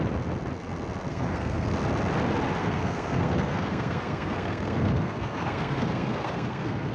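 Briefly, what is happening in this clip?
Road traffic noise heard from inside a moving vehicle.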